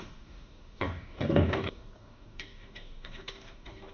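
A sharp knock about a second in, then a louder, heavier clunk, followed by light scattered clicks and taps as a small lamp and its nuts are fitted to a steel motorcycle-sidecar mudguard.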